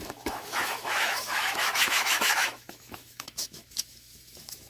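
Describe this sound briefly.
Fingers rubbing and handling a small plastic toy and its paper leaflet on a table.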